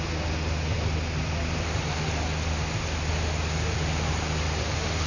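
A river boat under way: its engine gives a steady low hum beneath an even rush of water and air.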